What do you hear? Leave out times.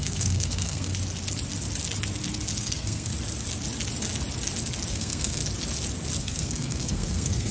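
Heavy thunderstorm rain pouring steadily onto pavement and a wet street.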